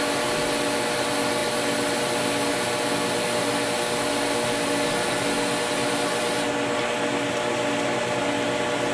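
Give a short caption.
TIG welding a washer onto a 1/2-inch steel shaft: the welding machine hums steadily while the torch tacks the washer, using 309L stainless filler wire.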